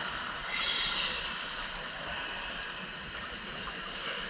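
Swimming-pool water sloshing and lapping, with a brief louder swell of water noise about a second in.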